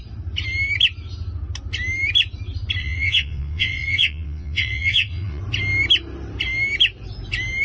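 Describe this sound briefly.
White-rumped shama (murai batu) singing in fired-up 'emosi' form.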